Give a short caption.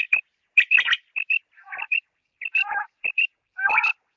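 Common quail calling: a fast, nearly unbroken run of short high chirps.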